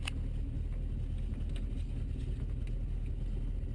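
Volvo 244 GLT rally car's engine idling steadily, heard from inside the cabin, with a short click about a quarter second in.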